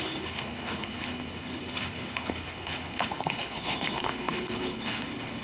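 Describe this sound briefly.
Whitetail buck walking through dry fallen leaves: irregular crunching steps and small snaps of twigs and leaves.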